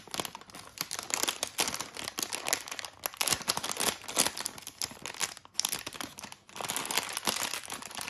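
Crinkly plastic snack wrapper being worked open by fingers at its crimped seal: a rapid, uneven run of crackles and small tearing sounds. The pack is tightly sealed and resists opening.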